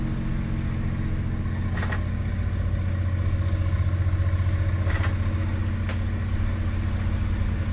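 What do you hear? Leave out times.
Ship's engine droning steadily, heard inside the wheelhouse as a low hum with several steady tones. Occasional short, sharp clicks are heard over it.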